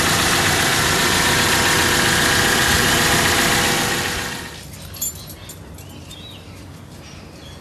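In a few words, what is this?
machine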